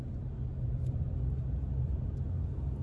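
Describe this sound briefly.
Steady low rumble of a car driving on a paved road, heard from inside the cabin: engine and tyre noise with no change in pace.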